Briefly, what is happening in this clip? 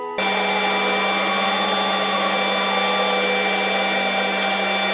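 Dust extractor and wood lathe running steadily while a spinning ash vase is sanded: a loud, even noise with a few held tones.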